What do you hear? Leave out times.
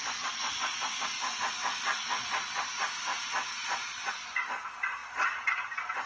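Model railway train running on the track.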